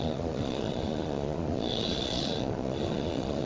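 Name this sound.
breathing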